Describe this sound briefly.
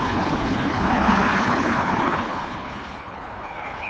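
Electric passenger train passing below and running away into the tunnel.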